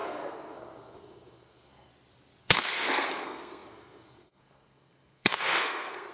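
Webley Mk VI revolver firing hand-loaded .455 Webley rounds: two shots about three seconds apart, each with a long echo fading away, following the fading echo of a shot fired just before.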